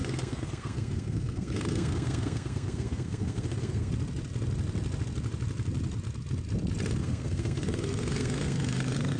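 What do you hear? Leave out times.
Several motorcycles, a mix of dual-purpose and small street bikes, running at low speed around a dirt practice course, with swells of rushing noise over the engines now and then.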